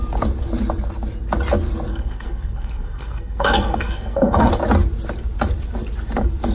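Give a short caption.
Hands rubbing marinade into a raw whole chicken in an aluminium tray: wet handling of the skin, with irregular knocks and rattles of the metal tray.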